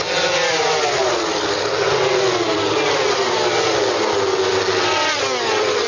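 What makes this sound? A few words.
motorcycle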